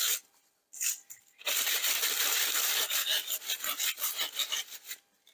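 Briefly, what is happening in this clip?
Fine 600-grit sandpaper rubbed lightly over the raised areas of embossed copper glossy cardstock, in about eight runs of rapid strokes with short pauses between them. The sanding wears the foil layer off the high points so they turn silver.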